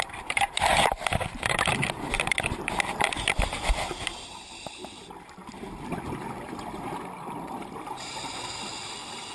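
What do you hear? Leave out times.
Scuba diver's regulator breathing underwater.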